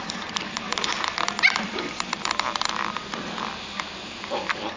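Samoyed puppy giving a short, high yip about one and a half seconds in, amid a quick run of small clicks and taps.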